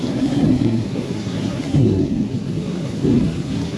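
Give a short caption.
Thunderstorm: rain hissing steadily.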